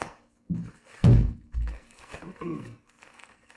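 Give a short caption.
Plastic USPS Priority Mail mailer crinkling and rustling as it is slit with a pocket knife and pulled open.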